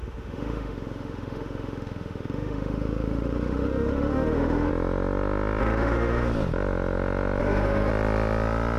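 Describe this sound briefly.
Motorcycle engine running while riding, its pitch climbing as it accelerates and dropping sharply a few times at gear changes.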